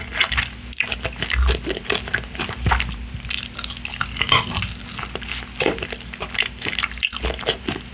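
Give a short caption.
Close-up eating sounds of crispy fried chicken: crunchy bites into the coated crust and chewing.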